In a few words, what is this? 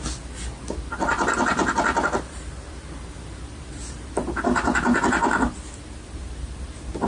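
lottery ticket scratching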